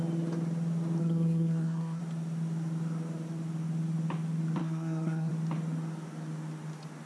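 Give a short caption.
A steady low motor hum with a few overtones, swelling and easing a little in level, with scattered light clicks and ticks over it.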